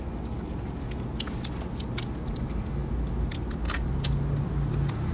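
Close mouth sounds of eating small steamed crab: chewing and sucking meat from the legs, with scattered soft clicks and crunches of shell. A low steady hum comes in about four seconds in.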